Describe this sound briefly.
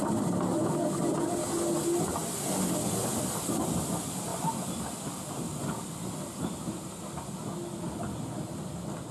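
BR Standard class 4 2-6-4T steam tank locomotive running past at low speed with no train, its rods and motion knocking and steam hissing.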